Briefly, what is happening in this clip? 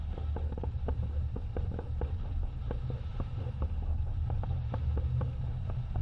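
Wind buffeting the microphone on a yacht sailing hard upwind, a heavy, gusting low rumble, with water rushing past the hull.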